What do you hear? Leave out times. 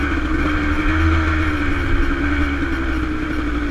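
Dirt bike engine running steadily under way, with heavy wind rumble on the helmet-mounted microphone.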